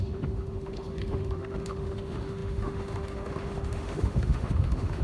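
Water lapping and trickling around a small boat, with scattered small splashes and a steady hum that stops shortly before the end.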